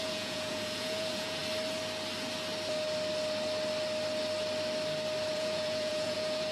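Vacuum cleaner running steadily while its hose nozzle is moved over a cat's fur: one constant whine over the rush of air.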